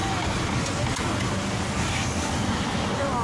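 Steady road and engine rumble inside a moving car's cabin, with a couple of small clicks about a second in.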